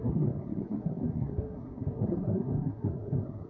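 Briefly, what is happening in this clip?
Thunderstorm: a low patter of rain.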